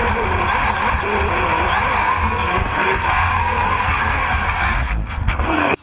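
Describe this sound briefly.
Onboard sound of an HPI Blitz RC car driving fast over a wet dirt track: a motor whine rising and falling over a heavy low rumble and rattle from the chassis and camera mount.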